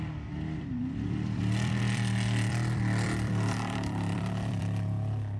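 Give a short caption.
Trophy truck engines racing by, their revs rising and falling again and again.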